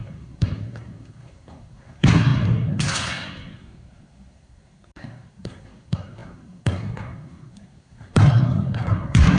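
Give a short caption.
Soccer ball being juggled and kicked on artificial turf.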